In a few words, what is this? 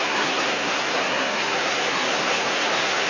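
water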